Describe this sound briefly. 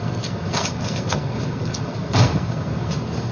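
Trading cards and foil card packs being handled and set down on a padded mat: a scattering of brief, soft rustles and taps.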